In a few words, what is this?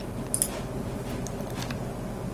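computer mouse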